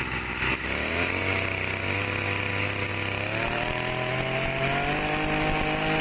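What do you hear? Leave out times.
Stihl FS 2201 two-stroke brush cutter engine, just started and idling.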